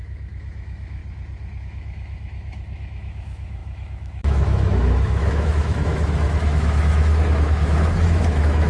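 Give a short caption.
Diesel tractor engine running steadily.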